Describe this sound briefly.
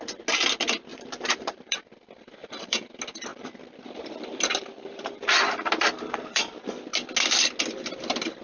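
Irregular metallic clinks and clanks of steel bracket pieces and locking pliers being handled and set down on a steel welding table.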